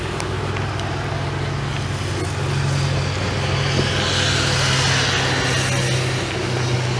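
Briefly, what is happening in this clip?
A motor engine runs steadily with a low hum.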